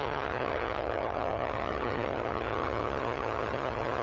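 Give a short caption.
Airbus A320-214 airliner's CFM56 jet engines running steadily as it rolls out on the runway after landing. The noise holds level throughout, with a low hum beneath it.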